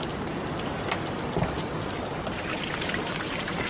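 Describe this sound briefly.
Footsteps and trekking-pole tips clicking and tapping on a rocky trail, as a few sharp scattered clicks over a steady hiss.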